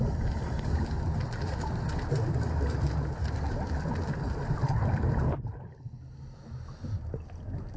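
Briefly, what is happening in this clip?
Muffled underwater rumble picked up by a camera in a waterproof housing, with a scuba diver's breathing through a regulator.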